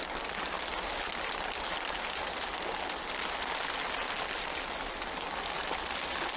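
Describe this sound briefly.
Steady rain, a dense patter of drops, heard from under a fishing bivvy.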